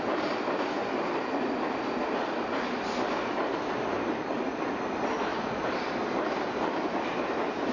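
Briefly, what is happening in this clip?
R62A subway train approaching and running through the station.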